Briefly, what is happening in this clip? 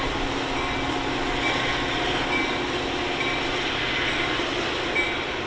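Metra bilevel commuter train rolling away along the rails, a steady rumble of wheels and cars that slowly fades.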